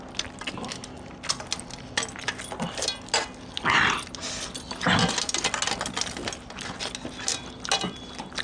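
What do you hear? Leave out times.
Eating by hand from steel plates: scattered clinks and clicks of metal rings and bracelets against each other and the plates, with chewing and mouth noises.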